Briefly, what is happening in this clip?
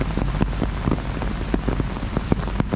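Heavy rain hitting an umbrella held overhead: a steady hiss full of dense, sharp drop hits.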